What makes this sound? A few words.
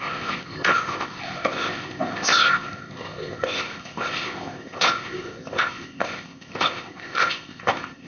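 spoon and wok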